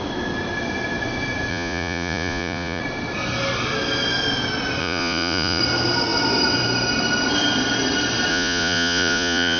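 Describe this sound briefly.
JR Kyushu 783 series electric multiple unit pulling out of a station platform and gathering speed past the listener, a steady running noise with several high-pitched tones that slide in pitch.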